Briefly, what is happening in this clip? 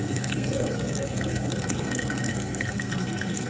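Aquarium water bubbling and trickling steadily, with a fine crackle of popping bubbles and a low steady hum underneath.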